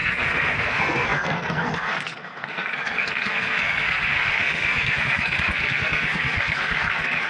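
Toy car's plastic wheels rolling fast along plastic track: a steady rattling whir, with a short dip about two and a half seconds in.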